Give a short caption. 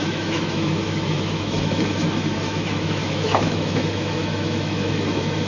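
A pink rubber balloon bumping and rubbing as a small dog noses and pushes it along the carpet and wall, giving scattered taps and knocks, over a steady low hum.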